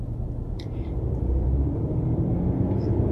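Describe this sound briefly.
Car cabin noise while driving: a steady low rumble of road and engine, with a couple of faint clicks.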